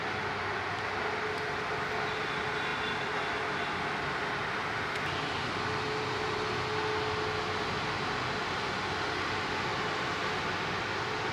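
Steady vehicle running noise with a faint steady hum; no horn sounds.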